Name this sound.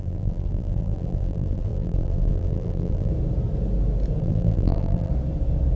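rumble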